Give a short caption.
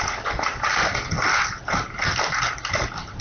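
A silvery foil trading-card pack wrapper crinkling and tearing open in someone's hands.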